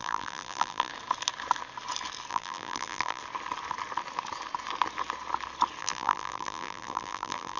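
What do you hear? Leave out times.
Melting mixture of wax, resin and charcoal crackling and popping softly in a small tin cup over a fire-starter flame, stirred with a wooden stick.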